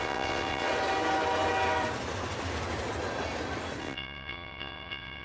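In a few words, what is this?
crossing bell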